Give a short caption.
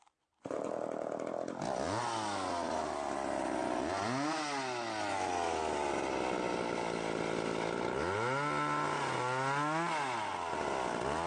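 McCulloch Pro Mac 10-10 two-stroke chainsaw in a homemade chainsaw mill, ripping a plank lengthwise from a log.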